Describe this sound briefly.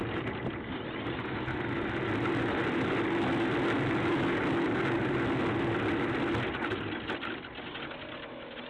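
A model airplane's motor and propeller running steadily, heard from a camera mounted on the plane as it rolls on the ground.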